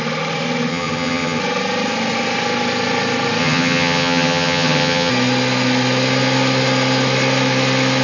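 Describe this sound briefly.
Motorboat engine running under way over a steady rushing noise.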